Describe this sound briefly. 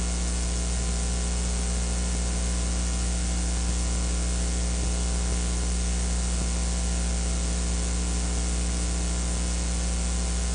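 Steady electrical hum with a constant hiss, unchanging throughout; no other sound.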